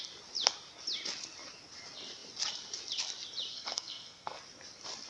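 Songbirds calling: a few quick rising whistled notes at the start, then groups of high, sharply falling notes, twice. Under them are footsteps on dirt with scattered sharp clicks, the loudest about half a second in.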